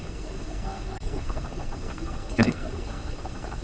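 A single sharp computer mouse click about two and a half seconds in, heard over a faint steady hum and faint, indistinct background sounds.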